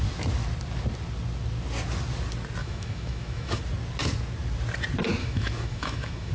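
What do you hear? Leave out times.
Football trading cards handled by hand.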